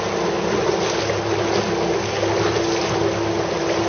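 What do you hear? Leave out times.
Wind buffeting the microphone over open water, with water lapping against the hull and a steady low hum underneath.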